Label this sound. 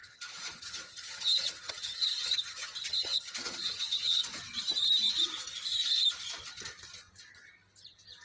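pigeon wings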